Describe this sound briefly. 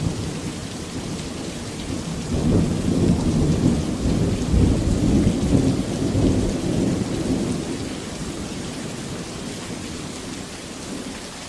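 Thunderstorm.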